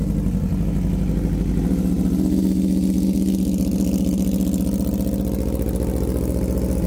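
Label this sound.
motorcycle engine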